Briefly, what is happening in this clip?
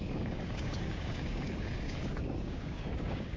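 Wind buffeting a GoPro's microphone as a Norco Sight mountain bike rolls fast downhill on a dry dirt trail, with steady tyre rumble and frequent short rattles and knocks as the bike goes over bumps.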